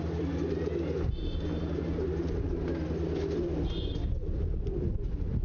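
Many domestic pigeons in a loft of Andhra high-flying pigeons cooing together in a dense, steady chorus.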